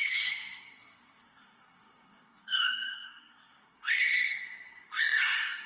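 Rose-ringed parakeet giving four loud calls, the second shorter and quieter, the last sliding down in pitch.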